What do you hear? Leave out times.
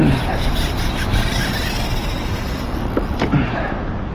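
Steady wind and water noise on an outdoor microphone.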